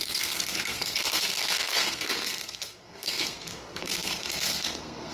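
Foil wrapper of a Topps Chrome baseball card pack being torn open and crinkled by hand: a run of crackling for about three seconds, a brief pause, then more crinkling that fades off.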